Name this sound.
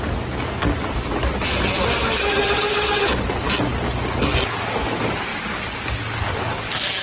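impact driver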